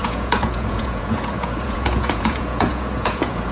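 Spoon stirring guacamole in a glass bowl, clinking irregularly against the glass, with the two loudest knocks about two-thirds of half a second in and near the end.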